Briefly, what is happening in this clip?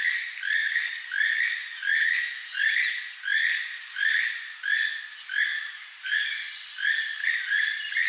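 Keel-billed toucan calling.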